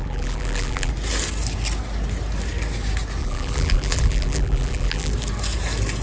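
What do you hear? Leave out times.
Dry banana leaf and banana-fibre string rustling and crackling as they are wound around and tied onto a ring of folded banana leaf, a dense run of small crinkles and tearing sounds.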